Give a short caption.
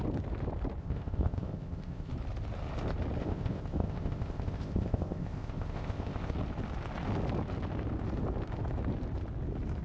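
Strong wind buffeting the microphone, a loud, continuous low rumble that rises and falls with the gusts.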